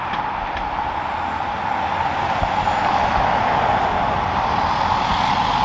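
Jet airliner engine noise, a steady rushing roar that swells slightly through the middle, with wind buffeting the microphone in low thumps.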